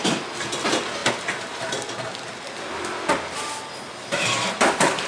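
Baking paper rustling and crinkling as it is peeled off a large sponge cake, with several sharp knocks and clatter scattered through, the busiest stretch about four to five seconds in.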